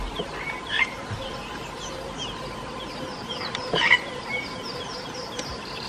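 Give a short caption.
Wild birds calling.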